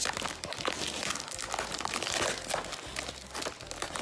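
A cardboard shipping box and its packing tape being pulled open by hand: a run of irregular crackles, the sharpest about halfway through.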